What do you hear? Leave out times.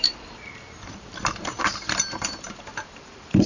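Small metal parts of an RC truck chassis being handled and fitted: scattered clicks, taps and light metallic clinks of tube, threaded rod, chassis rails and a servo mount.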